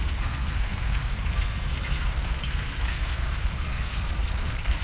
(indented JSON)
{
  "title": "Oakwood Cemetery, Austin, TX, USA - Cemetery Irrigation Duct 1",
  "date": "2015-11-01 17:10:00",
  "description": "Recorded with a pair of DPA 4060s and a Marantz PMD661",
  "latitude": "30.28",
  "longitude": "-97.73",
  "altitude": "173",
  "timezone": "America/Chicago"
}